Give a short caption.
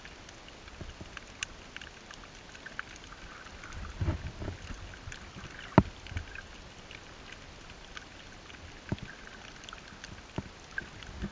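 Underwater sound picked up by a snorkeler's camera on a shallow reef: a faint, steady crackle of scattered tiny clicks, broken by a few dull low thumps and knocks from the swimmer's movement.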